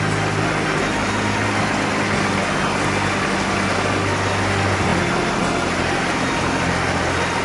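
Steady rushing water of a mountain stream, an even noise with a low hum under it that shifts about four and a half seconds in.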